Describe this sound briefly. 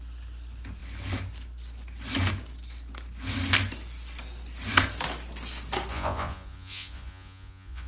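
Black ash splints being scraped with a knife, drawn across a leather lap pad.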